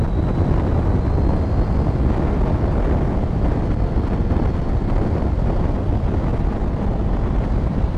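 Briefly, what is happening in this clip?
Heavy wind noise buffeting the microphone of a motorcycle rider at speed, with the bike's engine running underneath. A faint high whine rises slowly in pitch a few times.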